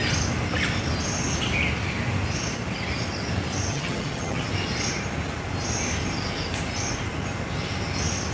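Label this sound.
ambient noise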